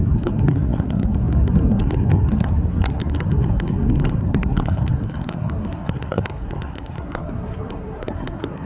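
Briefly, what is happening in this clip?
Boeing 767's twin jet engines during the landing roll on a wet runway.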